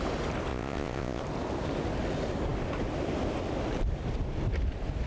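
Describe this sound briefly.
Steady rush of a fast, broken river current running past rocks, with wind rumbling on the microphone.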